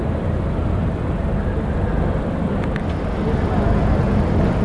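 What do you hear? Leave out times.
City street ambience: a steady traffic rumble with indistinct voices of passers-by and a few scattered clicks.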